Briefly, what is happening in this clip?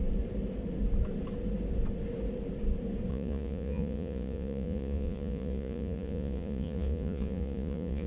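Jet airliner heard from inside the cabin while taxiing: a steady low rumble of the engines and airframe with a constant hum over it.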